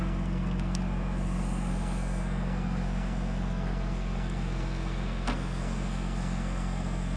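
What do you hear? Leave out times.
Mahindra 1626 compact tractor's three-cylinder diesel engine running steadily while working the backhoe, with a few faint knocks.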